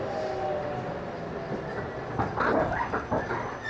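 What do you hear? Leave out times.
Onboard running sound of a JR Kyushu 813 series electric train (KuMoHa 813-4, Toshiba GTO inverter) braking into a station.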